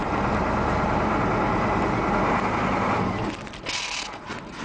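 Ford F800 truck's Caterpillar V8 diesel engine running as the truck creeps slowly over rough ground, heard from the cab. The engine sound drops away about three seconds in, followed by a short high hiss.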